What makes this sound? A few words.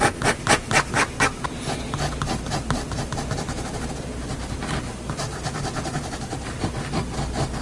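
pen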